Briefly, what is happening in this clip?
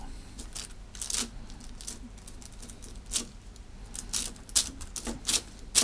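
A small blade chopping segments off a roll of striped epoxy putty, tapping down on a paper-covered wooden table in irregular sharp clicks.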